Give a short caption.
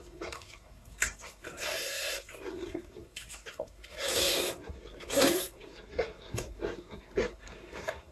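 Close-up chewing and wet mouth sounds of someone eating rice with chicken gravy and greens by hand: many small clicks, with a few louder bursts now and then.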